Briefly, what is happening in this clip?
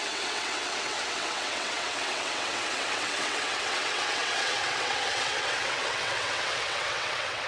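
Large jet airliner's engines running at high power.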